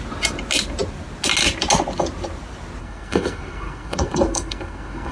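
Irregular light metallic clicks and taps as the ignition coil and its mounting screw are handled and fitted back onto a Briggs & Stratton small engine, the loudest cluster about one and a half seconds in.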